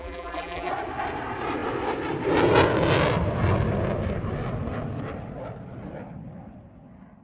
Eurofighter Typhoon Flyby 005 – Close Proximity
A recording of a flyby of a Eurofighter Typhoon – a modern jet engine fighter airplane – at an airshow in Berlin, Germany. Recorded at ILA 2022.
Aircraft, Aviation, Engine, Eurofighter, Flight, Flyby, Fuel, Jet-Engine, Manoeuvre, Roar, Stunt, Typhoon